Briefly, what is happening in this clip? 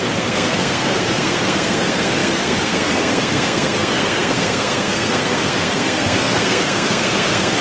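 Warta river spilling over a low ledge into rapids: a steady, loud rush of churning white water.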